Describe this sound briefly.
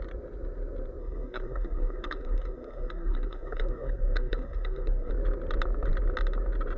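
Wind rushing over a bike-mounted action camera's microphone during a bicycle ride, with tyre noise and frequent clicks and rattles as the bike rolls over pavement.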